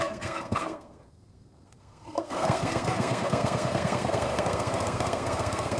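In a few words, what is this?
small engine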